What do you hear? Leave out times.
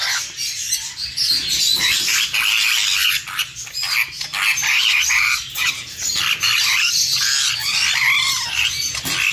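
Many caged parrots chattering, chirping and squawking without a break, in quick overlapping high calls.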